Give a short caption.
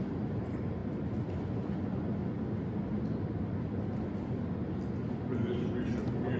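A steady low rumble with no breaks.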